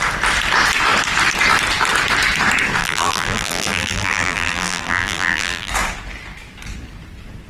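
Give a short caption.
Audience applauding.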